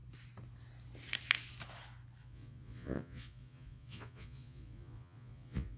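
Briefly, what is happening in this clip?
A hardcover picture book being handled.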